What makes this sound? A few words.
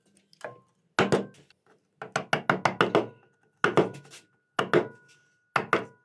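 carving gouge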